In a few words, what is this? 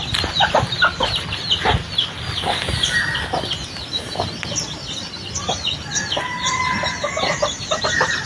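junglefowl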